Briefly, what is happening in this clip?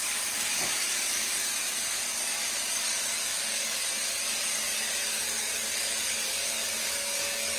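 Band sawmill machinery running with a steady whirring hiss.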